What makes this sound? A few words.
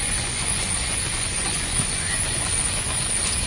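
background noise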